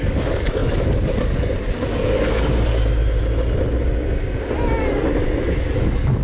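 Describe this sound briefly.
Wind buffeting the microphone of a moving action camera, a steady low rumble of riding over pavement.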